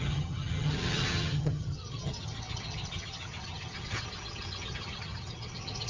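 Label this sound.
diesel engine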